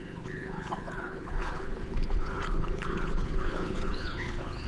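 Birds calling repeatedly: a run of short calls, with a few higher chirps in the second half.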